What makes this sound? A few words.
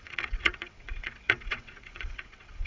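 footsteps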